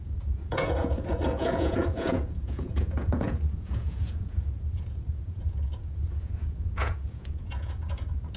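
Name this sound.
plastic wrap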